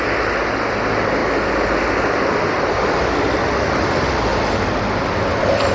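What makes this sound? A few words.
tram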